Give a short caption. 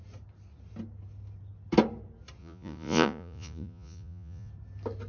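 Hands and tools working on the rusty steel underside and front trunk of a classic VW Beetle.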